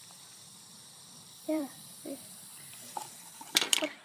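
Baking soda and vinegar fizzing with a steady hiss in a toy toilet experiment, then a quick cluster of sharp knocks near the end from plastic cups being handled.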